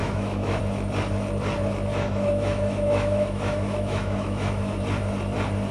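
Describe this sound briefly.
Whirlpool FL 5065 front-loading washing machine in its 600 rpm spin: a steady motor hum with a regular pulsing from the turning drum.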